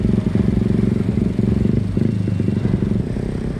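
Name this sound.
engine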